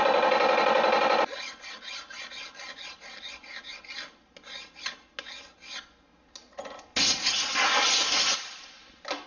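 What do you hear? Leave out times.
Bridgeport vertical milling machine running a cut.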